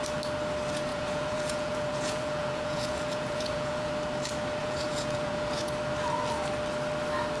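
Whittling knife taking short cuts in a wooden carving: a string of crisp, irregularly spaced snicks over a steady hum.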